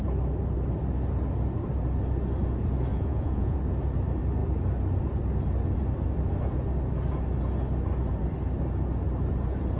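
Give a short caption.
Alexander Dennis Enviro500 double-decker bus (Euro 5) cruising at highway speed, heard from the lower deck: a steady engine drone and road and tyre noise, with a faint high steady whine running through it.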